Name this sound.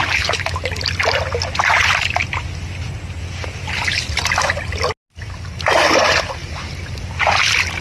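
water splashing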